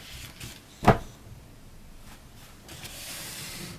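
A single sharp knock about a second in, as a cake on a paper napkin is set down on a wooden tabletop, then a soft rustle of the paper napkin being handled.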